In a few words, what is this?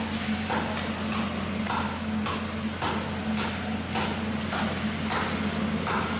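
knife on board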